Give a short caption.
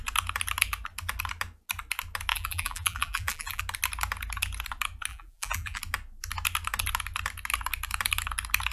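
Fast, continuous typing on a Glorious GMMK TKL mechanical keyboard with lubed Zealios V2 65g tactile switches, PBT keycaps and foam-damped case: a dense stream of keystrokes with short pauses.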